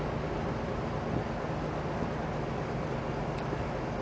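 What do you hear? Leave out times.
Engine of a small river tour boat running steadily while under way, a constant low hum.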